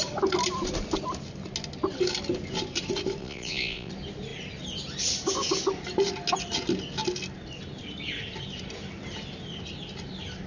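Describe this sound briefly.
Hens clucking in short low calls while pecking at feed, with many quick sharp taps of beaks on the clay pot and concrete.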